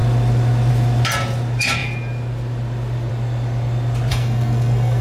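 Metal parts inside an opened vending machine knocked and clicked by hand: two sharp metallic knocks about a second and two seconds in, the second with a brief ring, and another near the end, over a steady low hum.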